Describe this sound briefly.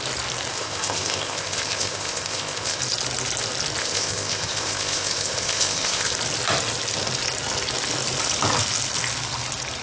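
Pork spare ribs sizzling in a pan in their sauce, a steady crackle, with several sharp knocks of a utensil against the pan as they are stirred.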